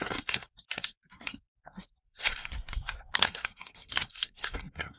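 Clear plastic treat bag crinkling as it is handled, in short irregular crackles.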